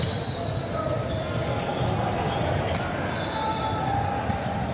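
Indoor volleyball rally on a hardwood gym floor: a few sharp ball hits spaced over several seconds and short high squeaks, over the murmur of players' and spectators' voices in a large gym.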